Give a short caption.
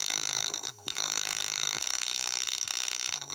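Small JBL portable speaker playing bass notes loud, with a harsh buzzing distortion over them as a golf ball resting on its bass radiator vibrates.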